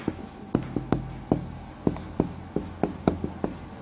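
Dry-erase marker writing on a whiteboard: a run of short, irregular strokes and taps over a low steady hum.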